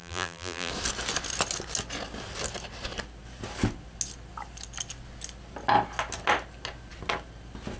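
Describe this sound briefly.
Plastic packaging rustling and crinkling, with scattered sharp clicks and taps of small parts, such as keyboard switches and hand tools, being set down on a wooden desk.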